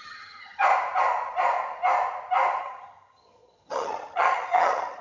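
A dog barking in short, quick barks: five in a row, a pause of about a second, then four more.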